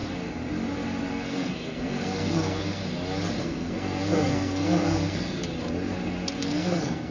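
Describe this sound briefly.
Car engine running while the car stands still, its pitch rising and falling as it is revved.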